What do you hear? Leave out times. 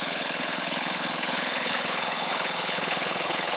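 Riding lawn mower's small engine running steadily.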